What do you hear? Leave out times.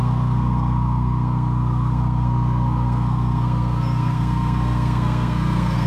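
2015 Subaru WRX's turbocharged 2.0-litre flat-four idling steadily through a new custom 304 stainless-steel Carven exhaust, heard close to the tailpipe.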